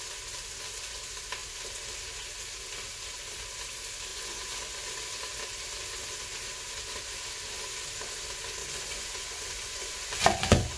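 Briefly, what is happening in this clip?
Chef's knife chopping celery on a wooden cutting board: a quick run of sharp knocks.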